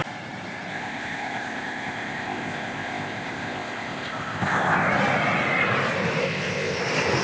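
Ocean surf, big shore-break waves breaking on the beach: a steady rushing wash that swells louder about four and a half seconds in.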